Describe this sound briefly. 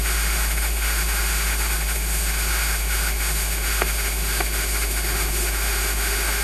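Steady electric hum from a 2002 Toyota 4Runner's front-axle 4WD disconnect (ADD) actuator running with the ignition on and the engine off, trying to shift the axle fork. The owner doesn't like the sound of it.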